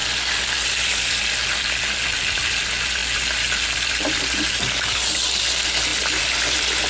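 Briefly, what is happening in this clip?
Chicken pieces frying in grapeseed oil in a large pan, a steady sizzle.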